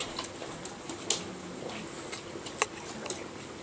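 Scattered small clicks and smacks from chocolate Labrador puppies nursing and scrambling against their mother on a tile floor, with several sharp ticks, the loudest about two and a half seconds in.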